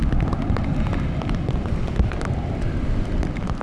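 Storm sounds: wind rumbling with scattered raindrops ticking, and a single low thump about two seconds in.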